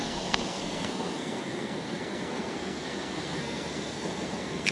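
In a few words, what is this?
stream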